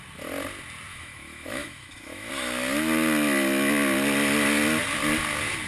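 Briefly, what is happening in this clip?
Motocross dirt bike engine revving hard and easing off again and again as it is ridden around the track, its pitch climbing and dropping with each burst of throttle, loudest a quarter and half way through. Heard from the rider's helmet camera over a steady rush of wind and track noise.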